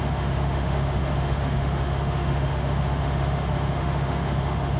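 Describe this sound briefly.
Motorboat engine running steadily while under way, a low drone under a rushing noise of water.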